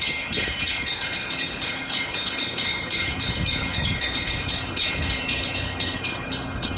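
Railroad grade-crossing bell ringing in rapid repeated strikes while the crossing gates lower, cutting off suddenly near the end once the gate arms are level. Under it runs the low rumble of an approaching Norfolk Southern freight train.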